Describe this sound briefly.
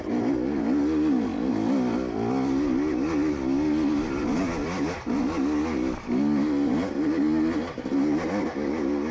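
2022 GASGAS EC250 two-stroke dirt bike engine running under constant throttle changes on tight trail, its pitch rising and falling continuously.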